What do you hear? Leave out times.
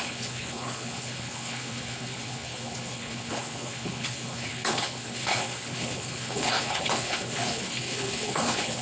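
Chopped onion and garlic sizzling in hot oil in a metal wok, stirred with a metal spoon.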